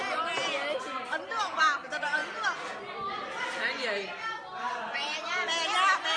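Several people talking over one another: lively overlapping chatter.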